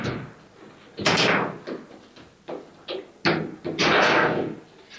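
Foosball table in play: a string of sharp knocks and clacks at uneven intervals as the ball is struck by the rod figures and bangs off the table walls, with the rods clunking in their bearings. The loudest knock comes about a second in.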